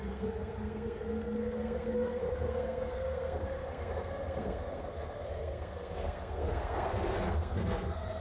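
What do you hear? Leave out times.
Millennium Line SkyTrain metro train running, heard from on board.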